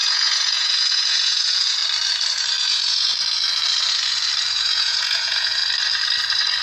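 Lightsaber sound board (Proffie 2.2) playing its idle blade hum through the hilt's small 28 mm speaker: a steady, hiss-like hum with no low end.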